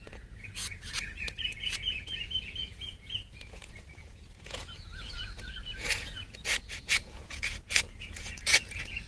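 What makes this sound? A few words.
knife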